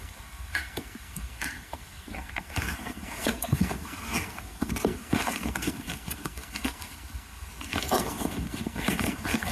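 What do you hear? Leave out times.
Handling noise of an Air Jordan 12 sneaker being turned over in the hands: irregular soft knocks and rustles of the shoe's upper, laces and tongue, with a few sharper knocks now and then.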